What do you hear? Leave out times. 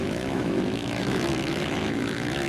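230cc dirt bike engines racing, several at once, their pitch rising and falling again and again as the riders open and close the throttle through the turns.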